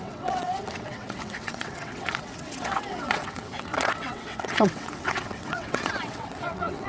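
Chatter and calls from people nearby, with no clear words, mixed with scattered clicks and knocks. One high call falls sharply in pitch about four and a half seconds in.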